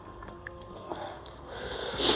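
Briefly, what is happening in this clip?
A man sniffing and drawing hissing breaths while eating.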